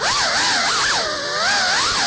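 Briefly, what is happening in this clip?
Brushless motors and propellers of a GEPRC CineLog 35 cinewhoop quadcopter.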